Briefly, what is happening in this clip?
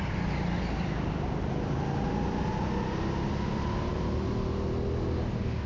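Go-kart engine heard from on board, running hard with its pitch climbing and falling again and again as the kart accelerates and brakes, and tyres squealing briefly several times.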